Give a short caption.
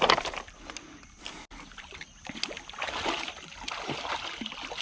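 Water sloshing and splashing in irregular bursts as a hooked asp is brought to the landing net.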